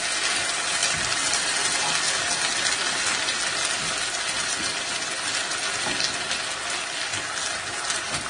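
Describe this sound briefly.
Arborio rice and leeks sizzling in a frying pan of stock on a gas hob while being stirred with a wooden spoon, the stock being cooked into a risotto. The sizzle slowly grows quieter, with a few soft knocks of the spoon against the pan.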